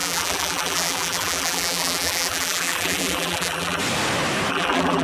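F/A-18 Super Hornet jet engines running on an aircraft carrier's flight deck: a steady, even rush of noise that grows a little heavier in the low end near the end.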